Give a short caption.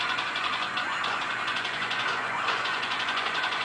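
iRobot Create's wheel drive motors and gearboxes running as the robot drives, a steady mechanical sound with a fast, even ticking.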